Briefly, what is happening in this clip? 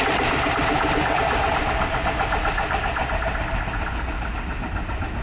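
Seibu 30000-series electric express train, two coupled sets, running through a station without stopping.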